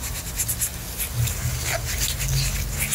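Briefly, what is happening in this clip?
A small towel rubbed over a toe and toenail by gloved fingers, making a faint run of short scratchy rubbing strokes as loose skin is wiped away after filing.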